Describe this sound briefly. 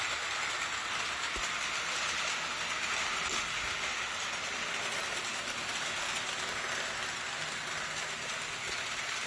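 ACME Class 371 HO-scale model electric locomotive running on layout track.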